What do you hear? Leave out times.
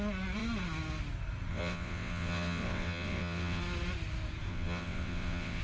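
KTM 150 SX's single-cylinder two-stroke engine being ridden hard, its pitch rising in repeated pulls and dropping back as the throttle is worked on and off. Heavy wind rush is on the onboard microphone.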